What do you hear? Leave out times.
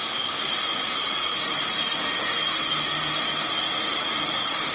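Sawmill band saw running, a loud, steady high-pitched whine with no letup.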